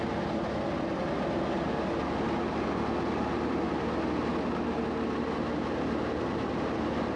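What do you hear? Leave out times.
Tractor-driven Sultan wheat thresher running at a steady speed while threshing wheat: a loud, unchanging mechanical drone with steady tones.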